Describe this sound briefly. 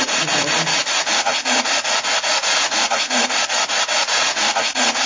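Spirit box sweeping through radio stations.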